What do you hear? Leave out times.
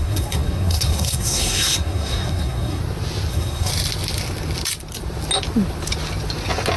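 Kitchen knife cutting and scraping on a wooden chopping board, with scattered clicks and taps.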